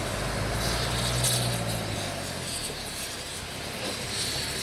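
A heavy road vehicle running steadily with a low hum, louder in the first two seconds, with short patches of high hiss about three times.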